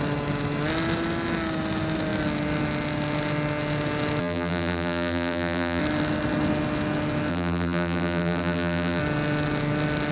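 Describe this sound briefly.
Electric motor of a Bixler RC foam plane, heard through its onboard camera: a steady whine over rushing air.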